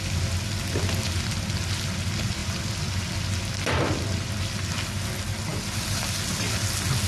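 Chopped onion and garlic frying in oil and butter in a nonstick pan, a steady sizzle, as quartered button mushrooms are tipped in and stirred with a slotted nylon spatula. A single sharp knock about three and a half seconds in.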